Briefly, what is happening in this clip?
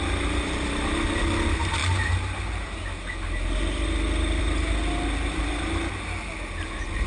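Sodi rental go-kart engine, heard from on board, running hard around the track: its pitch climbs as it accelerates and drops back as the throttle lifts for each corner, again and again.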